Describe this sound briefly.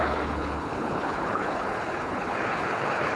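Small waves washing onto a sandy beach: a steady rush of surf.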